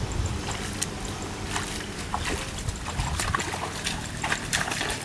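Single-cylinder Kubota diesel engine of a walk-behind hand tractor running steadily, with footsteps squelching and splashing through flooded rice-field mud over it from about two seconds in.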